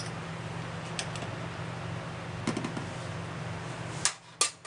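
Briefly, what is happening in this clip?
A metal spoon clinking against a square metal pot as eggs are lowered into the water.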